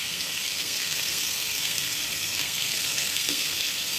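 Yogurt-marinated chicken pieces sizzling steadily in shallow oil in a kadai over a medium-to-low flame, with light crackling, as a metal spatula turns the pieces.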